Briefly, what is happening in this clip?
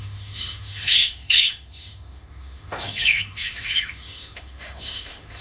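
Budgerigars chirping.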